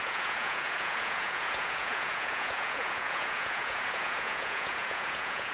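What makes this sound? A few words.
applause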